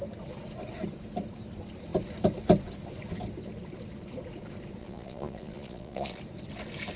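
Steady low wash of water and wind around a small open boat, with three sharp knocks in quick succession a little over one and a half seconds in, the last the loudest.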